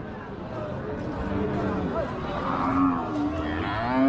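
Cattle mooing, several calls one after another. A loud moo near the end rises and then falls in pitch.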